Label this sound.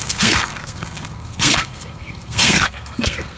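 dog sneeze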